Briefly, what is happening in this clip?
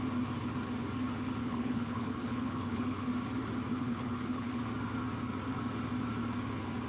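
Electric soybean grinder starting up and running steadily as it grinds soaked soybeans with water into raw soy milk: a constant motor hum under a grinding whirr.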